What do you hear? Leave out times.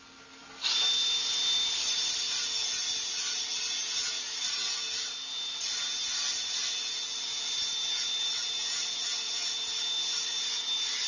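Angle grinder grinding an old weld and edge off an aluminum tube, with a steady high whine.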